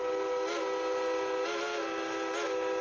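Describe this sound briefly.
Dollywood Express narrow-gauge steam locomotive's whistle blown long and loud, a chord of several notes held for most of the time and broken off briefly a few times, over a hiss of steam.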